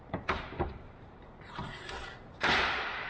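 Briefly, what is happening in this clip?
Irregular knocks, clicks and clatter of steel hinge stock and other items being handled and set down on a workbench.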